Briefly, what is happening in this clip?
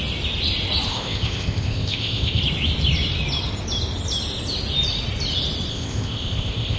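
Small birds chirping and twittering in quick repeated trills, faint, over a low steady background hum.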